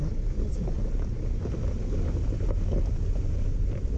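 Wind buffeting the microphone of a camera held out of a moving off-road vehicle's window, a steady low rumble over the sound of the vehicle driving slowly on a gravel dirt trail.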